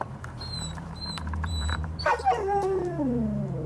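A dog gives one long whining howl that starts loudly a little past halfway and falls steadily in pitch over about a second and a half.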